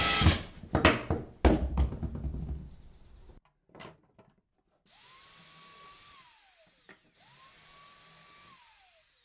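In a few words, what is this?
drill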